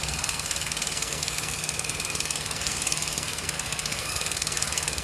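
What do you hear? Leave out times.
Steady low mechanical hum under an even hiss that holds throughout, with no distinct events.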